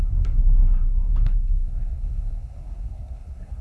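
Deep, low rumble, loudest in the first two seconds and then fading, with a couple of sharp clicks about half a second and one and a half seconds in.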